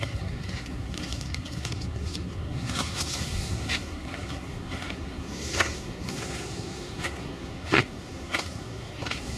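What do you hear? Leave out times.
Footsteps and rustling through garden plants with camera handling noise: irregular sharp clicks and a few brushing hisses over a steady low rumble.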